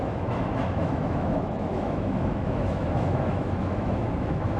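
Carmelit underground funicular car approaching through the tunnel: a steady, loud rumble from the rails and cable, with a few faint clicks.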